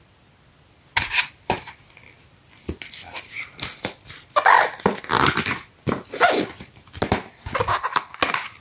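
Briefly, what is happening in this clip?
Handling noise close to the microphone.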